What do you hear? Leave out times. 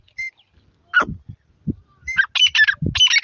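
Grey francolin calling.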